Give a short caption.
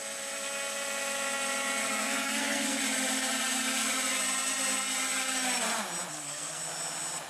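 Quadcopter's SunnySky brushless motors and propellers whining at a steady pitch as it comes in to land, growing louder as it nears.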